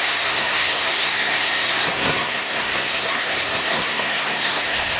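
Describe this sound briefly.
Sandblasting gun in a blast cabinet spraying aluminum oxide grit at 85 PSI against sheet steel: a steady hiss of air and grit, with a faint steady whistle-like tone underneath.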